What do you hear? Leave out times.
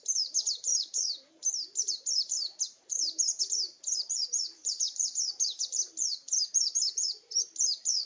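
A pleci dakun white-eye singing 'gacor' in the wild 'ngalas' style: a long, nearly unbroken stream of fast, high twittering notes with only brief pauses.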